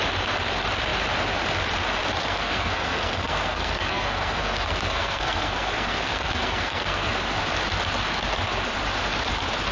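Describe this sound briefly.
HO scale model passenger cars rolling past on KATO Unitrack viaduct track: a steady rattling hiss of small wheels on the rails with faint clicks.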